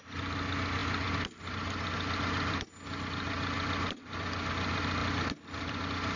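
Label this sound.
sledgehammer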